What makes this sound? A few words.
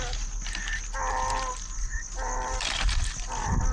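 branches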